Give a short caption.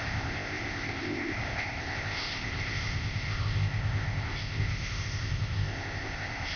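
Plasser & Theurer Unimat 08-475 4S-R track tamping machine running, its diesel engine giving a steady low drone, with faint clanks now and then.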